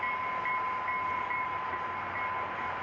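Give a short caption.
UTA FrontRunner double-deck commuter train running past at a distance, a steady wash of train noise, with a constant high tone throughout.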